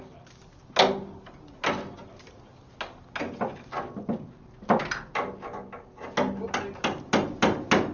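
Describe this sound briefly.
Hammer blows on a steel steam-locomotive chassis, sharp metallic strikes with a short ring. A few single knocks come first.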